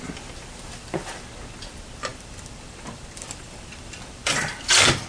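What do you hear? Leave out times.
Cordless power driver running in about five short rattling bursts with brief pauses between, tightening the bolts of a Model T's distributor housing cover.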